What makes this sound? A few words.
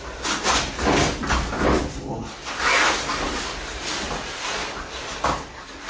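body on mat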